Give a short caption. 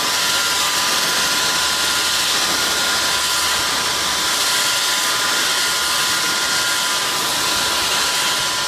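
Electric heat gun running, a steady rush of hot air with a thin whine from its fan motor, gently swelling and dipping in level as it is swept over a kayak's polyethylene hull to soften the plastic.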